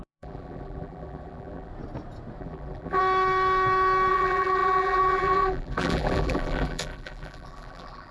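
Steady road noise, then a vehicle horn in one long held blast of about two and a half seconds. Just after it stops comes a loud crash of impact, followed by a few smaller knocks and clatter.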